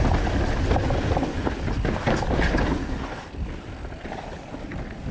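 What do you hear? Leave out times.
Wind buffeting the microphone of a camera carried by a mountain biker riding a dirt trail, over the rumble and rattle of tyres and bike on rough ground.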